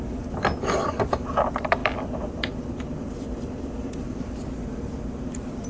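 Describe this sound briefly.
Scattered sharp clicks and clatters of a steel coin ring reduction die and its plastic punch being handled and taken apart.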